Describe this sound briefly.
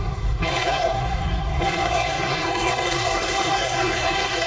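Union Pacific EMD SD70M diesel locomotive sounding its air horn in several blasts, the last one long.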